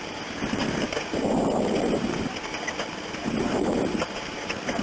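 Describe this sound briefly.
Telephone-line hiss on a recorded 911 call, with a few muffled, indistinct swells of sound and faint clicks.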